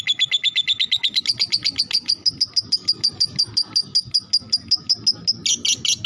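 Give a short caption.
Lovebird ngekek: a long, unbroken trill of rapid, evenly repeated chattering notes.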